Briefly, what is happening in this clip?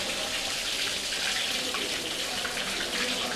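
Flour-coated fish pieces being laid into hot oil in a wide pan, the oil sizzling.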